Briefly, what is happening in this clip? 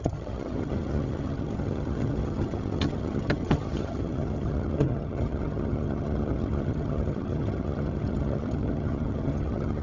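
Heavy rain pouring steadily.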